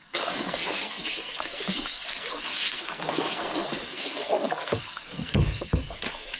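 Kayak paddle strokes, the blade splashing and swishing through the river water, with a few sharp knocks on the kayak near the end.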